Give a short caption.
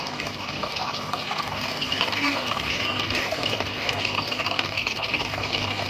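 Aquarium sump filter circulating water.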